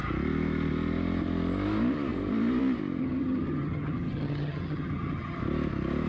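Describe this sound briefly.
2006 Honda CRF450R's single-cylinder four-stroke engine running under load on a trail ride, its revs rising and falling continually as the throttle is worked.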